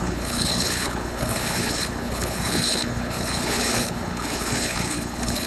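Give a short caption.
Sears Craftsman bench grinder running, with a metal hole punch pressed against the spinning wheel in repeated short grinding strokes.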